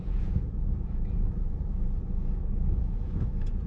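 Car's engine and tyres making a steady low rumble, heard from inside the cabin while the car moves slowly.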